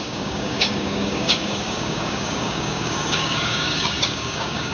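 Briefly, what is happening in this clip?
A passenger train passing at close range on a station track.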